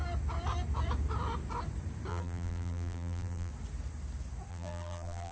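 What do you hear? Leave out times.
Domestic hens clucking.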